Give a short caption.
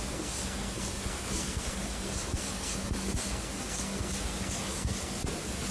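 Dry-erase marker writing on a whiteboard: irregular taps of the marker tip against the board and short scratchy strokes.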